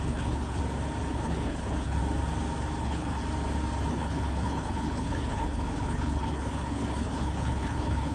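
Automatic slim-cigarette making machine running steadily: a constant low motor hum with a thin, steady high whine over it.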